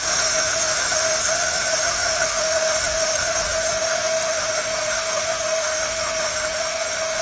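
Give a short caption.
Fidget spinner spinning steadily with a constant whirring hum, holding one pitch throughout.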